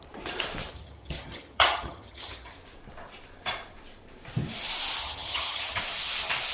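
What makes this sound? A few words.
pole sander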